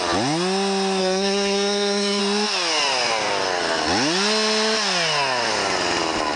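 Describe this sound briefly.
Stihl two-stroke chainsaw revved to full throttle and let back down to idle over and over while cutting through limbs.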